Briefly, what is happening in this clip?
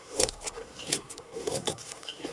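Fixed-blade knife shaving curls down a split wooden stick to make a feather stick.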